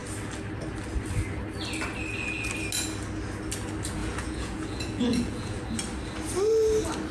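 Chopsticks clicking and scraping against plates of fried noodles while eating, over a steady low hum. A short rising voice-like sound comes at the start and another about six and a half seconds in.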